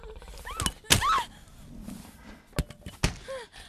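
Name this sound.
growl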